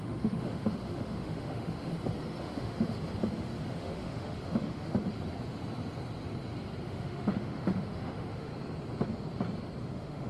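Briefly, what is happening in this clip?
Narrow-gauge passenger coaches rolling past on jointed track.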